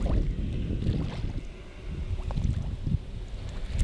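Small waves lapping against a gravel lake shore, with wind buffeting the microphone in an uneven low rumble.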